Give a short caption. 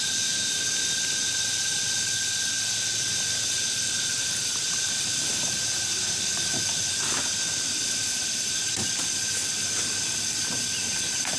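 Steady high-pitched buzzing of forest insects, several unchanging shrill tones held together.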